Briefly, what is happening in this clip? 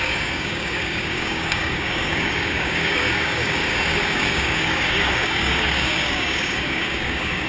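Go-kart engines running in the distance, a steady drone with no distinct events.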